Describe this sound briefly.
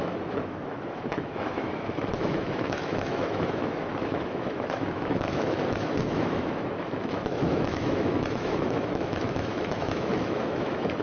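Consumer fireworks and firecrackers going off across a city at once: a dense, unbroken din of rocket bursts and bangers, thick with sharp cracks.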